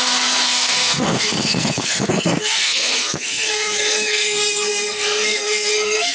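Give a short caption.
Handheld angle grinder spinning up and cutting into stainless steel square tubing. The motor's whine rises in pitch as it starts, under a loud, steady hissing grind.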